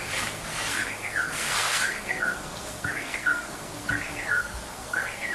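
A bird calling: a short chirp that rises then falls in pitch, repeated about once a second.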